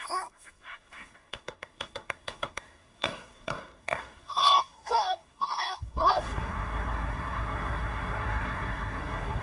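A dog play-fighting with a cat: a run of quick clicks and scuffs, then several short whines and yelps that bend in pitch, loudest about four and a half seconds in. About six seconds in, the sound cuts to a steady hiss.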